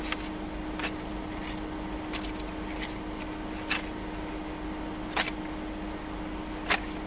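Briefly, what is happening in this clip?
Steady hum inside an idling car.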